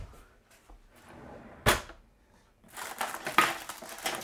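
Kitchen utensils knocking and clattering as a drawer is rummaged for a rolling pin. There is one sharp knock about two seconds in, then a run of rattles and clicks near the end.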